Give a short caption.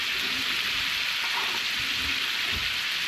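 Cobia fillet frying in butter in a pan on medium-high heat: a steady sizzling hiss.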